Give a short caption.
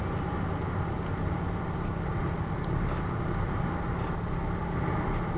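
Motorcycle engine running steadily while riding along a road, under a constant rush of road noise.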